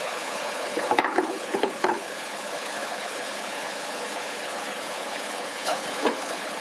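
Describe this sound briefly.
Steady mechanical running of a heavy-transport truck's machinery.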